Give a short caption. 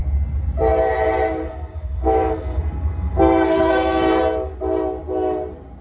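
Norfolk Southern AC44C6M diesel locomotive sounding its air horn, several tones at once, in a string of blasts.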